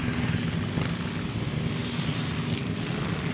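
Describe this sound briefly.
Yamaha Ténéré enduro motorcycles riding on sand, engines revving up and down as the riders accelerate and ease off, with more than one bike heard at once.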